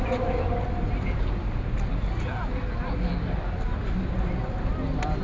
碧湖公園, Taipei City - walking in the Park
walking in the Park, Aircraft flying through, Many people are walking and jogging
Neihu District, Taipei City, Taiwan, 5 May 2014